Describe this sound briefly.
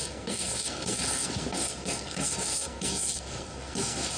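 Chalk writing on a blackboard: a run of short, irregular scratching strokes and taps as letters are drawn.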